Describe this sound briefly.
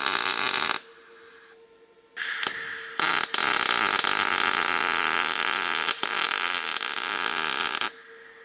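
MIG welder arc on 0.8 mm wire sizzling and crackling as it plug-welds a sheet-metal repair patch through three drilled-out spot-weld holes.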